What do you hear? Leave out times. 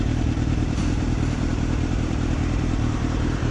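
Sport bike's engine running steadily at low revs as the bike rolls slowly through a junction.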